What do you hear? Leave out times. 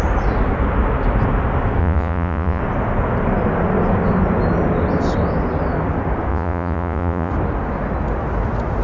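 Jet engines of a Jet2 Boeing 737-800 at takeoff thrust: a loud, steady rumble as the airliner passes close on its takeoff roll, its hiss dulling steadily as it rolls away and climbs out.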